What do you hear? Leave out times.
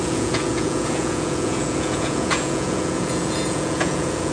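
Workshop machinery noise in a metal-fabrication shop: a steady mechanical hum with scattered clanks and knocks of metal.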